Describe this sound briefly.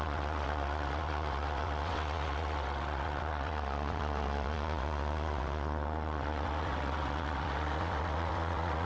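Small aircraft engine running steadily in flight, heard loud from on board.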